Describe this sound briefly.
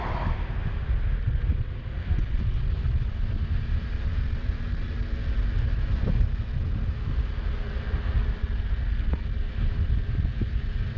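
Inokim OXO electric scooter's dual motors whining under way.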